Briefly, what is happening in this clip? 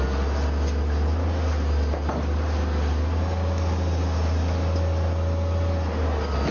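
Excavator's diesel engine working under hydraulic load, its note shifting down and up a few times, with scattered sharp knocks of the steel attachment against the stone block.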